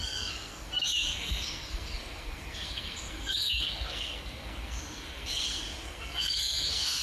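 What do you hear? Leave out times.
Newborn lion cubs mewing.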